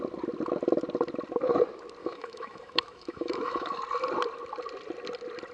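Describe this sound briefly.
Muffled underwater water noise heard through an action camera held just below the surface: sloshing and gurgling that swells and fades, with scattered sharp clicks and a faint steady whine.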